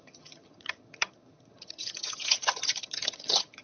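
A trading card pack and its cards being handled: two sharp clicks about half a second in, then a run of crinkling and rustling from the pack wrapper and cards that eases off near the end.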